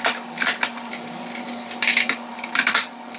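Plastic push-down vegetable dicer, its lid pressed down again and again to drive chayote slices through the blade grid: a run of sharp, irregular clacks.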